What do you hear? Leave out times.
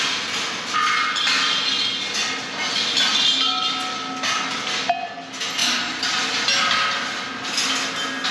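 George Rhoads' 1974 Electric Ball Circus rolling-ball sculpture running: balls rattle along wire tracks and knock into its percussion pieces. The result is a continuous busy clatter, with short ringing tones at many different pitches.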